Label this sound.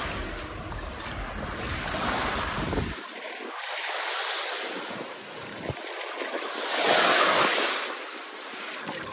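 ocean waves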